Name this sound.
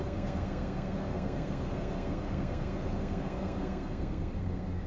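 subway train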